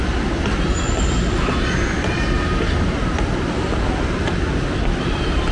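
Steady low rumble of city traffic, with a few faint, irregular ticks of footsteps on stone stairs.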